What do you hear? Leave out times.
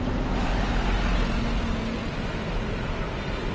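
Motorcycle ride through city street traffic.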